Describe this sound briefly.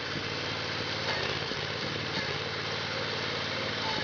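Small engine of a remote-control mini loader running steadily and loudly, driving the hydraulics of an Augertorque 1200 post auger as it bores a hole into gravel ground.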